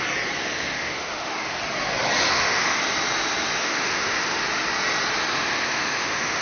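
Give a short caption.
Handheld hair dryer with a diffuser attachment running steadily, blowing wet acrylic paint across a canvas, with a faint steady whine under the rush of air.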